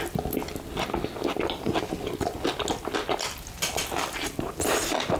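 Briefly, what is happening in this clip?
Close-miked biting and chewing of a double cheeseburger, a dense run of short, sharp mouth clicks and soft crunches.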